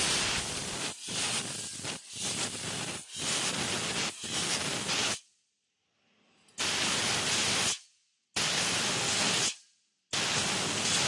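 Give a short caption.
Fiber laser tube cutter cutting square steel tube: the assist gas jet at the cutting head hisses loudly in long runs that stop and start several times as the head moves between cuts. Afterwards it goes much quieter.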